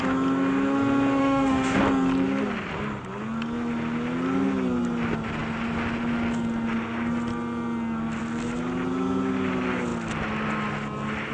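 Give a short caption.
Arctic Cat M8000 snowmobile's 800 cc two-stroke engine, heard from the rider's seat, revving up and dropping back again and again as it is throttled through carving turns in deep powder.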